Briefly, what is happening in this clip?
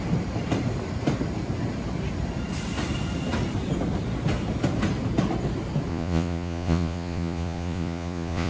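Train rolling along the track: a continuous heavy rumble with the wheels clicking over rail joints, and a few faint brief squeals from the wheels now and then.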